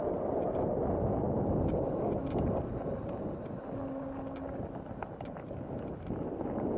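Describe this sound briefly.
Wind buffeting the moving camera's microphone in swelling and fading gusts, with scattered light clicks and rattles.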